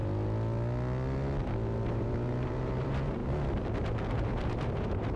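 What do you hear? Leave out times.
Motorcycle engine accelerating hard through the gears: its pitch climbs, drops at each upshift and climbs again.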